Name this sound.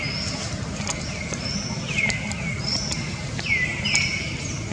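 bird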